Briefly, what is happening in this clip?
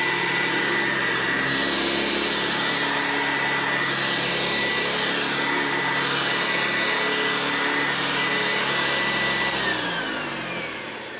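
Hoover Convertible U4345 upright vacuum cleaner running steadily with a high whine.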